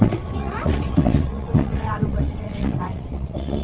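Indian Railways passenger coach running through a rail yard: a steady rumble with irregular sharp clacks as the wheels pass over rail joints and track.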